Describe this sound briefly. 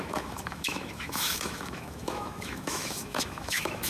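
Tennis balls struck by rackets in a baseline rally on a hard court: a run of sharp pops.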